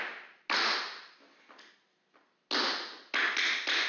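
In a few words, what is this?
taps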